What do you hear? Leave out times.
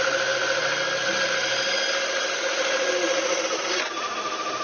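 Benchtop band saw cutting through a slab of mammoth ivory: a steady rasping hiss over the machine's hum.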